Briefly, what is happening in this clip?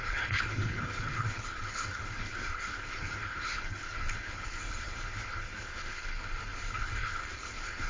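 Wind rushing over a helmet-mounted action camera's microphone, with skis hissing and scraping on packed snow.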